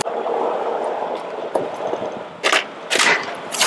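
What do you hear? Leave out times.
Skateboard wheels rolling on pavement, with repeated sharp wooden clacks of the board striking the ground.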